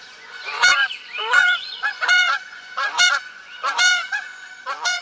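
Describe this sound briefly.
A flock of geese honking, many short calls overlapping one another.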